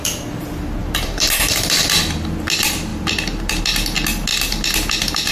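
Knife blade scraping and clicking against a pressure cooker lid around its valve, in short irregular metallic strokes several a second, starting about a second in: clearing out the clogged holes in the lid.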